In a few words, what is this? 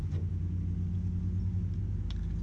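rumble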